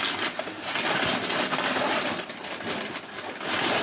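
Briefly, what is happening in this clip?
Packaging rustling and crinkling in continuous handling as a box of items is rummaged through, with a few short pauses.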